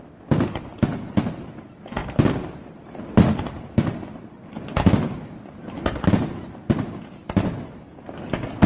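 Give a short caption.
Aerial fireworks display.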